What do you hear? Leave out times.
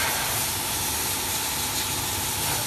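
CO2 laser cutting machine running while it cuts fabric: a steady airy hiss with a steady whine underneath.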